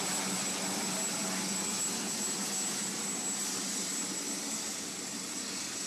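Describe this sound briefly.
AgustaWestland AW139 twin-turboshaft helicopter on the ground with rotors turning: a steady high turbine whine over engine and rotor noise.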